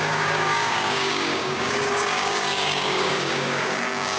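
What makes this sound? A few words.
race car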